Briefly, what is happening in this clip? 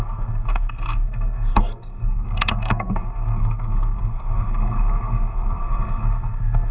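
Mountain bike riding down a dirt singletrack, heard through a handlebar-mounted camera: a steady low rumble of wind and vibration, with scattered sharp knocks and rattles as the bike hits bumps in the trail.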